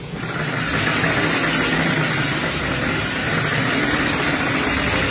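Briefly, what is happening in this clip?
Industrial sewing machine running in stretches as it stitches the edge of a bamboo mat. It stops and starts several times, with short pauses while the mat is repositioned.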